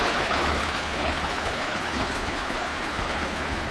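Mountain burn cascading down bare rock slabs: a steady rushing of falling water.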